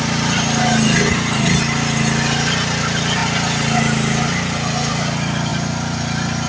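Engine of an AGT H12 mini excavator running steadily while it digs, with a couple of faint knocks about a second in.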